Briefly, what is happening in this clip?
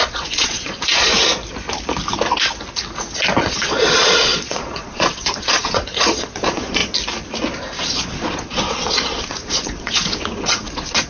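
Mouth sounds of two people eating chicken and rice with their hands.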